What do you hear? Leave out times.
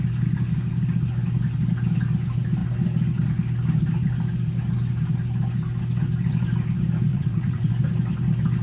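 Steady low hum of saltwater aquarium equipment (pumps and water circulation), running evenly throughout.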